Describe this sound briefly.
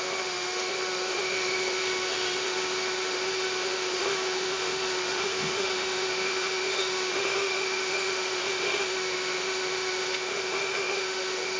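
Electric countertop mixer-grinder (blender) running steadily at one pitch, blending mango with milk and ice into a drink.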